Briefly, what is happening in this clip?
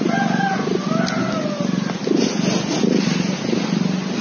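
Mother cat purring steadily and low while her newborn kittens nurse.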